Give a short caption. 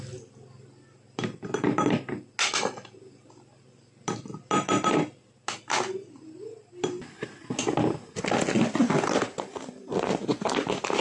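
Clear plastic zip-lock pouch crinkling as it is handled and opened, with a spoon scooping granulated brown sugar and scraping.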